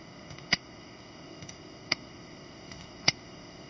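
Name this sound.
computer mouse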